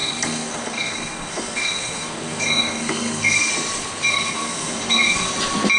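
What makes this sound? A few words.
passenger train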